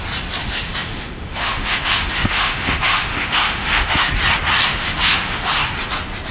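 Chalk being wiped off a chalkboard with a duster in quick back-and-forth strokes, about three to four a second: a dry rasping rub, fainter at first and louder from about one and a half seconds in.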